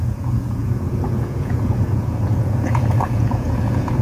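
A person quietly sipping through a straw, with a few faint soft mouth clicks, over a steady low hum.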